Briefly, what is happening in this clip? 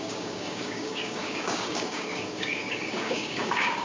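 Eating at a table: chopsticks and ceramic bowls clinking, with sips from a bowl held to the mouth, over a steady background hiss like running water.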